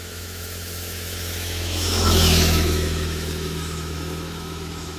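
A vehicle passing by on the road, its sound swelling to a peak about two and a half seconds in and then fading, over a steady low hum.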